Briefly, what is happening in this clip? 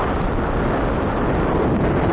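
Heavy wind buffeting the action camera's microphone as the e-bike moves along.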